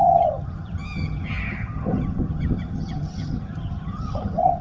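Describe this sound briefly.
Spotted dove cooing.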